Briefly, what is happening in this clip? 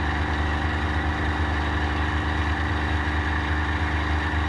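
Rolls-Royce Merlin V12 of a P-51 Mustang air racer running steadily with a deep hum and propeller.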